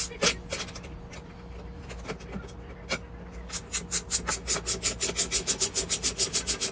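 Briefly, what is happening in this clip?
Hand tools working on a bicycle rear wheel's axle hardware: several runs of rapid, even clicking with scattered single knocks and scraping as the wheel is fitted and tightened into the frame.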